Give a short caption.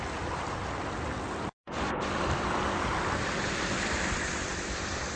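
Muddy flash-flood water rushing and churning over a road edge: a steady, loud wash of water noise.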